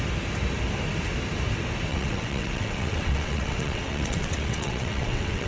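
Steady low rumble and hiss of an Airbus A320 taxiing, heard from inside the cockpit.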